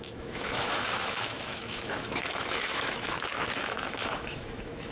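Clear plastic bag crinkling as it is handled, a run of irregular crackles that fades out near the end.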